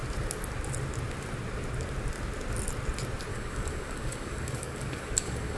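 A kitten chewing and gnawing the meat off a fried chicken drumstick: small, irregular wet clicks from its mouth and teeth over a steady low hum.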